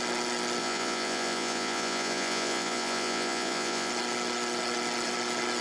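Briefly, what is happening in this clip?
Portable AM radio tuned to an empty frequency, giving out steady loud static with a steady buzzing tone through it: the signal of the Snap Circuits AM transmitter circuit being picked up as its tuning capacitor is adjusted.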